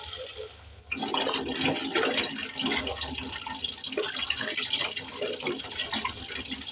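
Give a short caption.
Dishes and metal pans clinking and knocking as they are handled at a kitchen sink.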